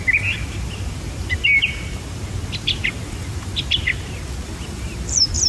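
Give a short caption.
Wild birds singing and calling, faint: a run of short chirps and whistled phrases from several birds, over a faint low background rumble.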